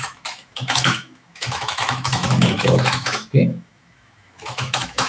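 Computer keyboard typing: quick runs of keystrokes, with a short pause about four seconds in.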